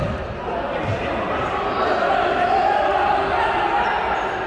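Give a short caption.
Futsal ball being kicked and thudding on a hardwood gym floor amid the voices of players and spectators, echoing in a large gymnasium.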